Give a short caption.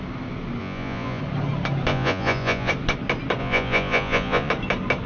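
A small hammer tapping rapidly on the metal top of a Maruti Suzuki Ertiga shock absorber held in a bench vise during its repair.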